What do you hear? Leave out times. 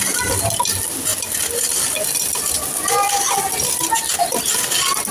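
Dry mud and sand lumps crumbling between the fingers into a clay pot: a steady stream of small crisp crackles over the hiss of falling grains and dust.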